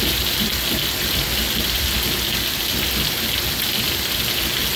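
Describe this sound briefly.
Heavy tropical-storm rain pouring down steadily, an unbroken hiss of a downpour.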